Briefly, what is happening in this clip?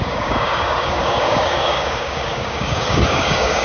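Boeing 737 MAX 8 jet on final approach passing low overhead, its CFM LEAP-1B turbofans running at approach power.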